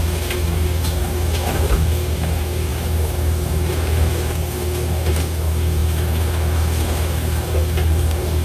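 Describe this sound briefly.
Covered frying pan of broccoli and beef cooking on an electric stove: faint scattered pops and ticks over a steady low hum.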